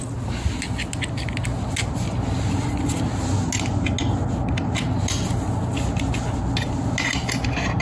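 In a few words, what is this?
metal parts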